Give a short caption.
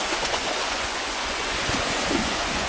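Small sea waves washing in the shallows, with wind rumbling on the microphone in gusts.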